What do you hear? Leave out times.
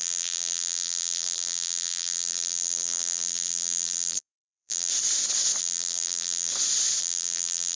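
Steady high hiss of skiing downhill: skis sliding over snow with air rushing past.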